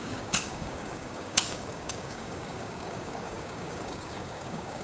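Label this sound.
stream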